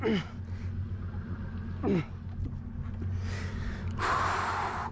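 An out-of-breath angler's strained gasps and groans as he cranks a heavy fish up on a conventional reel: two falling groans in the first half, then a loud rushing breath-like burst near the end. A steady low hum runs underneath.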